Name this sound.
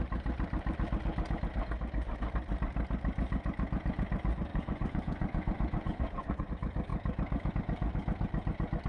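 tractor engine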